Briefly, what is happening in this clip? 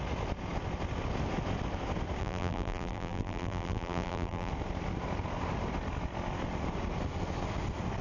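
Racing kart engine running flat out at race speed, heard onboard, its pitch rising and falling as the kart brakes and accelerates through corners.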